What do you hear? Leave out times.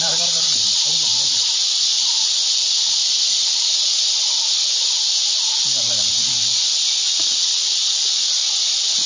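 Steady, high-pitched drone of an insect chorus, unbroken throughout, with a few brief low murmurs of men's voices underneath.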